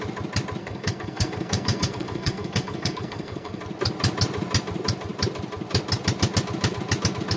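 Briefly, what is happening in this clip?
Small single-cylinder diesel engine, just started and smoking, running slowly with separate, evenly spaced firing beats.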